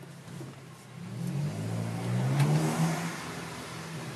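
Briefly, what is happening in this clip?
Car engine and exhaust heard from inside the cabin, running low and steady.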